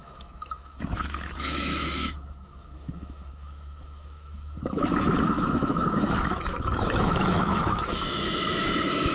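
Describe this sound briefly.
Scuba diver breathing underwater through a regulator: short hissing inhalations alternating with long, loud bursts of exhaled bubbles, about two breath cycles.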